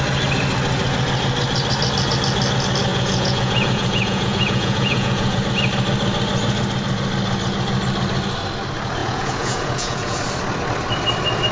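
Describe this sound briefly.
Simulated diesel truck engine from an RC dump truck's sound module, running steadily as the truck drives.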